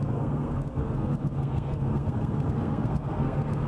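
Steady engine and road noise of a moving car heard from inside the cabin through a dashcam, a constant low drone under an even rumble.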